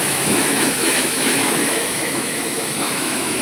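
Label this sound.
pressure washer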